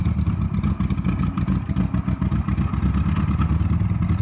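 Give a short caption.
Caterpillar 22 crawler tractor's four-cylinder engine running under load as it pulls a tumblebug scraper, with rapid, even exhaust beats.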